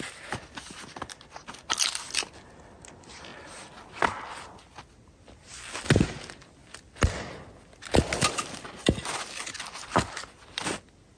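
A hatchet chopping and splitting small logs of firewood: a series of sharp strikes of the blade into the wood, irregularly spaced at roughly one a second.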